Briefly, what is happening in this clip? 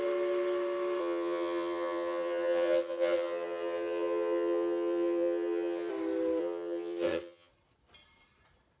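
Steam locomotive whistle, No. 190's, sounding a chord of several steady notes together in two long blasts.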